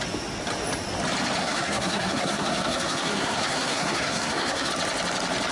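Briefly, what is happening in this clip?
GR-268 double-thread seated inseam sewing machine stitching a shoe.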